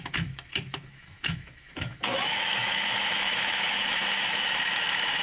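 A few clicks and knocks from the lathe's controls being handled, then about two seconds in a metalworking centre lathe starts abruptly and runs steadily with a mechanical whine, taking a light finishing cut on a small turned spigot.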